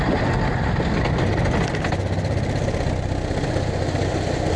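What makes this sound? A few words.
go-kart engine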